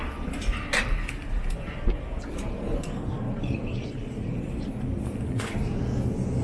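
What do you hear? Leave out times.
Airport jet bridge and terminal background noise: a steady low rumble with a few short clicks and knocks, and voices in the background.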